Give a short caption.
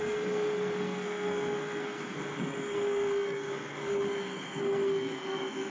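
Dremel rotary tool set to 30,000 RPM spinning a 1.6 mm copper wire pressed against an aluminum oxide ceramic substrate in friction surfacing. Its steady whine slowly sinks in pitch and grows rougher.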